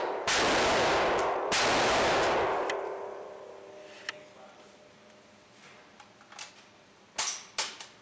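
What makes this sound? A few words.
shotgun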